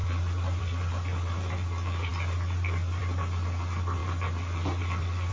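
A steady low hum, with a few faint clinks and scrapes about midway as a ladle stirs chicken pieces in a pot of simmering broth.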